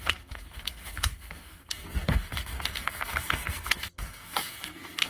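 A cloth rubbing over the plastic housing of a cordless drill, with irregular soft clicks and taps as the drill is turned and handled.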